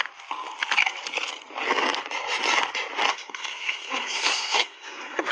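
Close-miked crunching of shaved ice coated in matcha milk powder, chewed in big bites: a few sharp crunches at first, then dense, continuous crunching from about one and a half seconds in.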